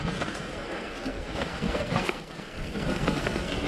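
Commencal Meta AM mountain bike riding down a forest singletrack: tyres rolling over dry fallen leaves and dirt, with many short rattling clicks from the bike and wind rushing on the microphone.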